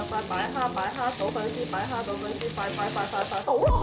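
Prawns, garlic and shallots sizzling and frying in a pan, under a quick, chirping pitched pattern. Near the end comes a brief sweep with a low thump.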